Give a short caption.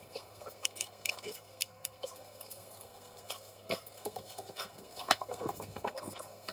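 A 2012 Toyota RAV4's front brake caliper being lowered over new pads onto its mounting bracket: scattered light metal clicks and knocks, over a faint steady hum.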